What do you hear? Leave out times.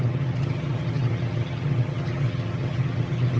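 A steady low electrical or motor hum with a light hiss, unchanging throughout.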